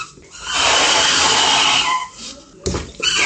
Sound effects > Vehicles
VEHSkid-Samsung Galaxy Smartphone, CU Tires, Screeching, Simulation, Hot Water Bottle Thru Tiles Nicholas Judy TDC
Tires screeching. Simulated using a hot water bottle sliding through tiles.
tires, brake, squeal, tyres, tire, screech, peel-out, Phone-recording, skid, tyre